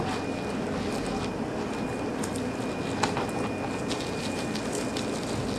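Light, scattered ticks of salt and pepper shaken from a shaker onto a rack of pork ribs, over a steady background hiss.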